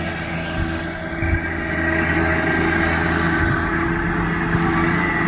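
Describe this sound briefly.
John Deere 1025R sub-compact tractor's three-cylinder diesel engine running steadily at working throttle.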